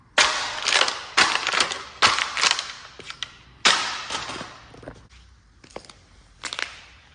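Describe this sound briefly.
A thin clear plastic container being stamped on and crushed under a wedge sandal.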